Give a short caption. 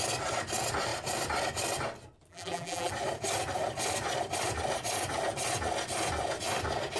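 Hook tool cutting inside a wooden box turning on a pole lathe: rhythmic scraping, shaving strokes as the work spins under the tool.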